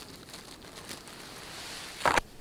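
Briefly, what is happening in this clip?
Frying pan on a small camping gas stove crackling and sizzling as it cooks breakfast.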